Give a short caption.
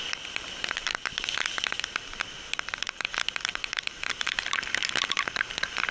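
Dense, irregular crackling and clicking with a faint steady whine underneath: handling and rubbing noise on a body-worn camera's microphone as a spinning rod and reel are worked.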